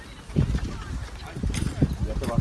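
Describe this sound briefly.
Voices talking in the background, unclear and untranscribed, over a steady low rumble, with a few short knocks.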